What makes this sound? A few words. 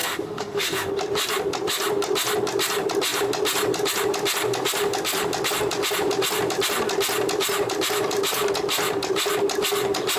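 diesel engine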